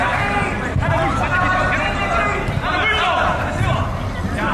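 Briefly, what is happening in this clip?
Several voices calling out and talking over one another during a soccer match: players on the pitch and people around it.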